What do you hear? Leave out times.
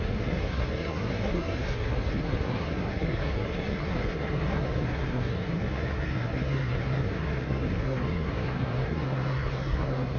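Motorcycle engine running steadily in fifth gear at about 30 to 45 mph, with wind rushing over the microphone and tyre noise from the road. The engine's pitch drifts gently up and down as the speed changes.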